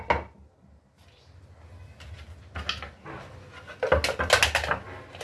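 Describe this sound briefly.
A series of short wooden knocks and clatters as pieces of hardwood board are picked up, set down on a concrete floor and measured with a tape measure.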